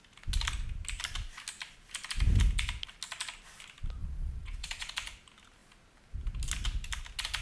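Computer keyboard typing in several quick bursts with short pauses between, the keystrokes landing with a low thud beneath the clicks, heaviest a little under two and a half seconds in.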